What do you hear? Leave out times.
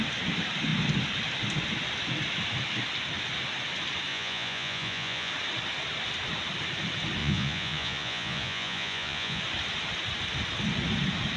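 Heavy storm rain pouring steadily onto a paved path and potted plants.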